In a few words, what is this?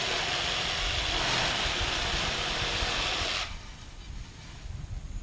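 power tool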